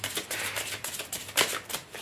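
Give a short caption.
A deck of tarot cards being shuffled by hand.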